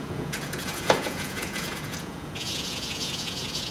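Watercolour brush and painting gear handled at the palette: a run of light clicks and taps with one sharper knock, then about a second of scratchy brushing as paint is worked on the palette.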